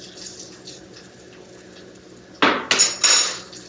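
Kitchen dishes and utensils clattering: a quick run of knocks about two and a half seconds in, then two bright ringing clinks of metal or dishware.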